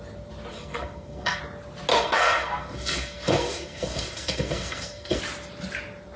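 Kitchen handling noises: a string of short rustles, taps and knocks, the loudest about one and a half seconds in. A seasoning shaker is used and set down on the counter, and a gloved hand mixes seasoned raw chicken pieces in a bowl.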